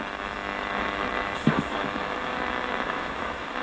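Portable radio used as a ghost box, scanning through frequencies: a steady hiss of static over a low hum, with a couple of brief blips as it passes stations, one near the start and one about one and a half seconds in.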